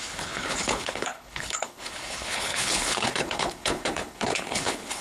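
Folding kayak frame parts clicking and knocking as the bow and stern frame sections are pressed together at the frame plates, with rustling of the hull skin. The clicks are irregular and come thickest from about three to four and a half seconds in.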